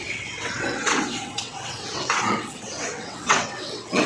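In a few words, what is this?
pig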